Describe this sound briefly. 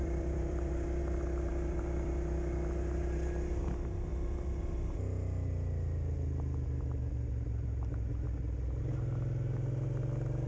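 Motorcycle engine running under way, heard from the rider's seat. Its pitch climbs steadily and drops sharply several times as the bike accelerates and shifts up through the gears.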